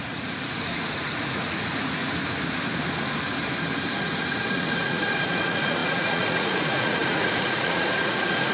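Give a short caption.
Electric freight train of closed wagons passing close by.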